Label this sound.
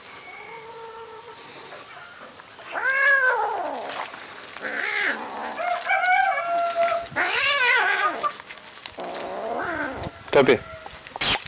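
kitten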